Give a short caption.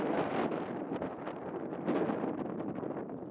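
Wind buffeting the camera microphone: a loud, continuous rushing noise that rises and falls slightly with the gusts.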